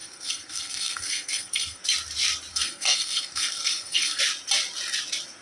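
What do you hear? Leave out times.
Steel spoon stirring whole dry red chillies as they dry-roast in a steel kadhai: repeated short scrapes of metal on metal, with a few sharper clinks.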